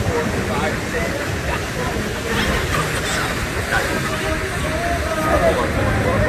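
Background chatter of several people talking at a distance, over steady wind noise rumbling on the microphone.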